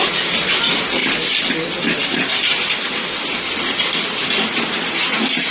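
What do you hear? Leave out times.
Large hand shears snipping the excess steel sheet from around the rim of a pressed steel tray: sharp metallic snips at irregular intervals.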